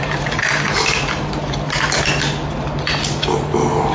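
Scattered light plastic clicks and rattles from the casing of an FKM handheld infrared thermometer as its 9-volt battery is snapped in and the battery compartment closed.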